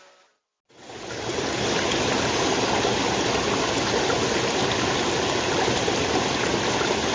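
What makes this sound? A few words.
river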